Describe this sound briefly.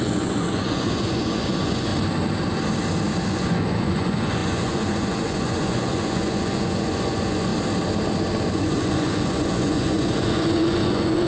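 BD-5J's small turbojet engine and the airflow rush, heard from inside the cockpit in flight.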